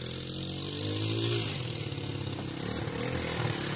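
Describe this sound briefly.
A TaoTao 150cc single-cylinder four-stroke ATV engine being ridden, its pitch climbing and dropping over and over as the throttle is opened and eased off. Bursts of rushing noise come and go with it.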